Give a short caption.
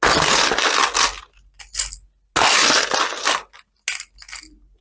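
Small plastic beads and faux pearls rattling and clattering as a metal spoon scoops them out of a plastic tub and pours them into a plastic toy cup.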